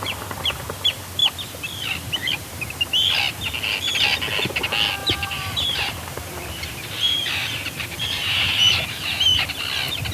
Sat on the rocks outside Nesbister Böd, Whiteness, Shetland Islands, UK - Listening to terns, wind, sheep and otters outside the camping böd
The böd at Nesbister is in a truly beautiful situation, a fifteen minute walk from where you can dump a car, perched at the edge of the water, at the end of a small, rocky peninsula. There is a chemical toilet and a cold tap there, and it's an old fishing hut. People who have stayed there in the past have adorned the ledge of the small window with great beach finds; bones, shells, pretty stones, pieces of glass worn smooth by the sea, and driftwood. There is a small stove which you can burn peat in, and I set the fire up, ate a simple dinner of cheese and rice cakes, then ventured out onto the rocks to listen to everything around me. Terns are the loudest thing in the evening by Nesbister, but the sheep who graze all around the peninsula were doing their evening time greetings, and the otters who live on a tiny island quite near to the böd were shyly going for their swims.